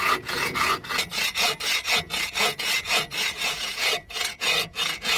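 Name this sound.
hand saw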